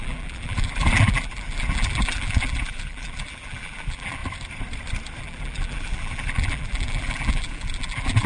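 Mountain bike riding fast over a gravel forest trail: tyres rumbling and the bike rattling over bumps, with wind buffeting the microphone. The jolts are hardest about half a second in.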